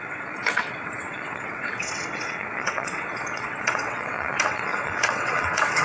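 Scattered light metallic clicks and knocks from hands working on a hand tractor's Yanmar diesel engine, with a sharp double click about half a second in, over a steady hiss that slowly grows louder.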